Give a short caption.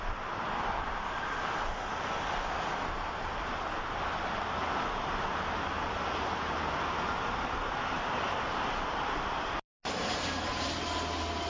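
Jet airliner passing close, its engines running loud.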